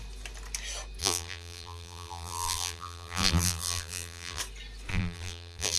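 A steel spoon scraping and clinking against a stainless-steel plate as food is mixed and spooned out, with a few scattered sharp clinks.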